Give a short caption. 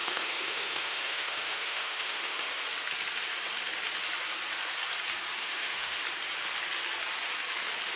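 Model train running across a plastic model truss bridge: a fast, dense clicking of wheels on the rails over a steady running hiss.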